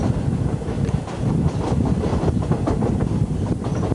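State Railway of Thailand train running along the track, heard from the carriage: a steady low rumble with irregular clatter of the wheels over the rails.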